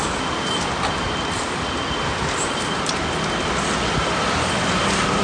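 Steady outdoor traffic noise, with a faint thin high tone and a few small clicks.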